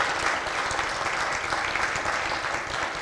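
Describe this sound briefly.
Audience applauding.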